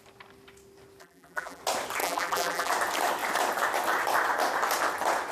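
Audience clapping, breaking out about one and a half seconds in after a moment of quiet room tone with a faint steady hum, as applause at the end of a talk.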